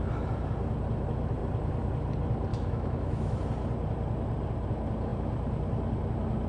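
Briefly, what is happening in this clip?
Semi truck's diesel engine running steadily, heard from inside the cab as a constant low rumble while the truck rolls slowly. A few brief hiss-like noises sound over it.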